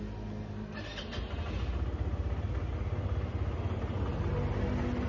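PGO Jbubu scooter's single-cylinder four-stroke engine started about half a second in, then idling with a steady, even pulse. It idles without the abnormal noise that the failed internal cam chain tensioner had caused, now that the tensioner has been replaced.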